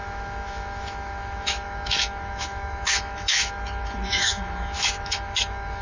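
Short, irregular scratchy rustles and scrapes of hands working with materials at a workbench, starting about one and a half seconds in, over a steady electrical hum.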